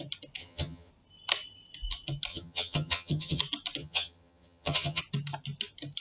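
Typing on a computer keyboard: three runs of rapid key clicks with short pauses between them.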